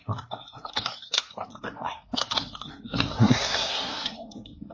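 Close-up eating sounds: fingers squelching rice and gravy on a banana leaf, mixed with wet chewing and lip smacks in quick, irregular clicks.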